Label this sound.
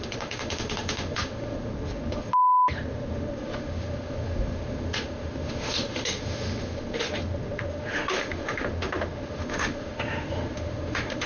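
censor bleep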